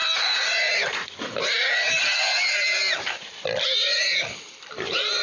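Wild hog squealing while a catch dog holds it: a series of high, wavering squeals, the first two long, then shorter ones.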